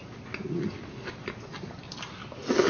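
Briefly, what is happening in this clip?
A person chewing and slurping spicy buckwheat noodles up close, with wet mouth clicks and smacks.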